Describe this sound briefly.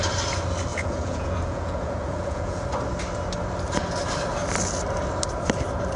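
Fishing vessel's engine and machinery droning steadily under a constant rushing noise.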